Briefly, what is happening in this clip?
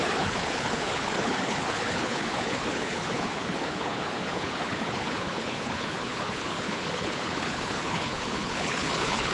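A waterfall and the creek below it rushing steadily over rocks.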